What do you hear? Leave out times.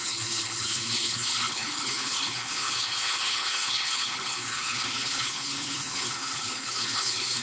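Electric angle grinder grinding a steel ring, its disc biting into the metal continuously. The motor's whine wavers and dips a little in pitch now and then as the pressure on the work changes.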